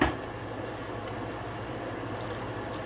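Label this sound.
food can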